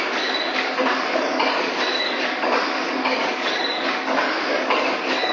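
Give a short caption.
Five-track vertical form-fill-seal liquor pouch packing machine running.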